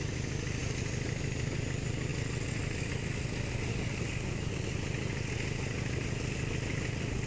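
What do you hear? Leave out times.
Class 31 and Class 20 English Electric diesel locomotives working hard under power, a heavy engine drone under a steady high whine.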